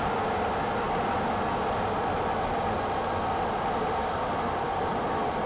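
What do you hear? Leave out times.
BMW E28 520i's 2-litre M20 straight-six, a high-mileage engine of nearly 400,000 km, running steadily with the car under way.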